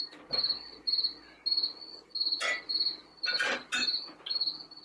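A cricket chirping steadily outdoors, about two high chirps a second, with two sharp clinks of metal serving utensils against a dish about two and a half and three and a half seconds in.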